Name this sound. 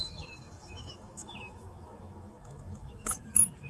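bird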